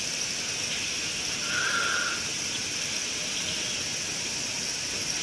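Steady high-pitched chorus of insects trilling in the bush, with a brief louder note about one and a half seconds in.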